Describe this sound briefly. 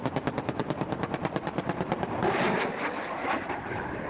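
Marine AH-1Z Viper attack helicopter's rotor and turbine engines passing low overhead, the pitch sweeping as it goes by. Two bursts of rapid automatic gunfire break in.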